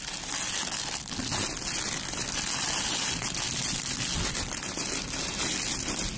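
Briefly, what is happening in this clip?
Plastic packaging crinkling and crackling as a courier mailer bag is torn open by hand and the plastic-wrapped bedsheet inside is pulled at: a continuous crinkle with many sharp crackles.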